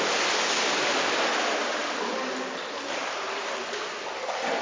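Big splash of a dog landing in a dock-diving pool, then the water washing and settling, loudest at the start and fading over a few seconds.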